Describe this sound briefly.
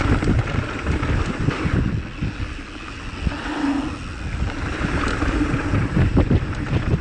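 Wind buffeting the microphone in uneven gusts, a loud rumbling noise that rises and falls.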